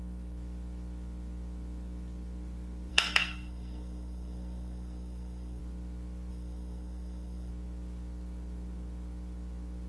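Steady low hum of room tone, with a quick double click, two sharp clicks a fraction of a second apart, a little under three and a half seconds in.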